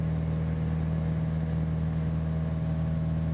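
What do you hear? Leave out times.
Piper Cherokee Six's six-cylinder Lycoming engine and propeller droning steadily at climb power after takeoff, heard from inside the cabin.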